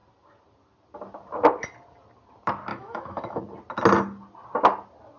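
Metal hand tools, an adjustable spanner and a pair of pliers, clinking and clanking as they are handled and set down on a stone slab beside a removed tap. There are several separate knocks over a few seconds, the loudest a little after the middle.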